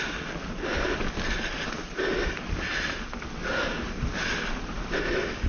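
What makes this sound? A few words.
breathing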